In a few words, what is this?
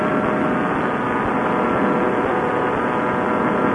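paramotor engine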